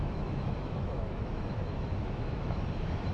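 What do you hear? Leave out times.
Airliner jet engines running steadily: a broad rush with a high whine and a low hum.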